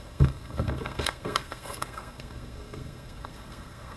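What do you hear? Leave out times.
Handling noise from putting on sunglasses and a headband blindfold.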